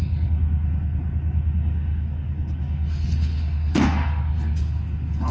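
A baseball smacks once into a leather glove about three and a half seconds in, over a steady low hum.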